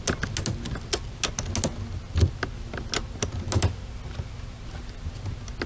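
Ratchet tie-down strap being cranked tight around a beehive: a run of sharp, uneven clicks, often in quick pairs, that stops about four seconds in, with one last click near the end.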